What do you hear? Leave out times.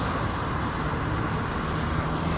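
Road traffic on a wide avenue.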